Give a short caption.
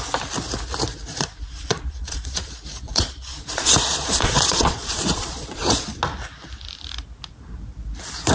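Gloved hands handling a cardboard box and unfolding a paper instruction leaflet: irregular rustling, scraping and rubbing with sharp clicks, in bursts separated by quieter pauses.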